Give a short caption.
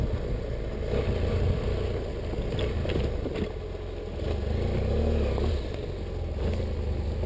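BMW F800GS parallel-twin engine running as the motorcycle rides over a rough dirt forest track.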